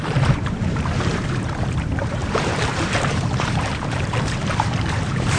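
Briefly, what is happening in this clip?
Sailboat's engine running steadily while motoring across a bay, a low even drone, with wind and water noise over it.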